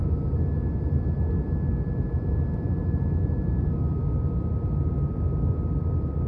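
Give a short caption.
Airbus A319-100 cabin noise on descent toward landing, heard from a window seat over the wing. A steady, deep rumble of the jet engines and airflow runs throughout.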